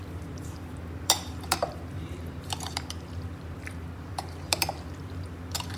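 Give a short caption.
A spoon stirring thick, creamy macaroni fruit salad in a glass bowl.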